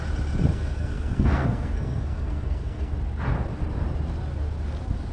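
Steady low engine rumble of vehicles at the ferry ramp, with two brief rushing swells of noise about one and a half and three and a half seconds in.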